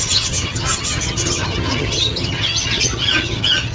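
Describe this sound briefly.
A flock of caged zebra finches chirping constantly with many short calls while wings flutter as birds fly about the cage.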